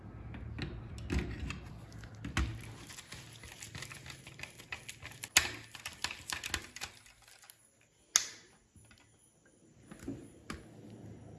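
Light plastic clicks and taps as a toy model car's plastic body shell and chassis are handled and fitted together, with one sharp click a little past halfway.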